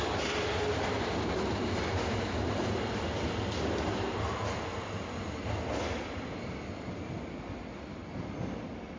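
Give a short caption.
Osaka Metro 23 series subway train departing.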